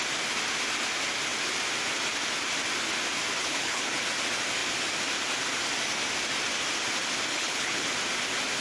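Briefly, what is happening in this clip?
Hailstorm: hail and heavy rain pelting down, a dense, steady hiss that keeps up without a break.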